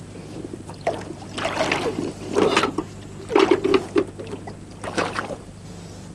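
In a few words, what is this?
water splashing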